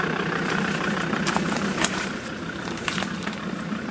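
Off-road vehicle's engine running slowly, pushing through dense brush, with a few sharp snaps of twigs and branches against the car.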